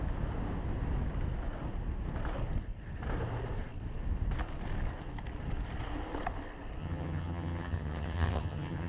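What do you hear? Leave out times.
Wind rushing over a GoPro Hero 3's microphone on a fast downhill mountain-bike run, with tyres rumbling on the dirt trail and scattered knocks and rattles from the bike as it hits bumps.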